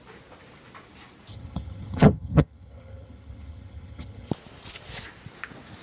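Handling noise from a phone being moved about, with scattered small knocks and rustles. About two seconds in come two loud, close knocks a third of a second apart, followed by a gap of dead silence lasting about a second and a half.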